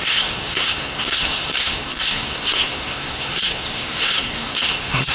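Feathers being plucked by hand from a drake duck's carcass: short, dry ripping tugs, about two a second.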